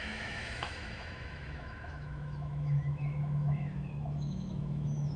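A long, slow exhale, a breathy hiss that fades away over about two seconds, followed by faint bird chirps over a steady low hum.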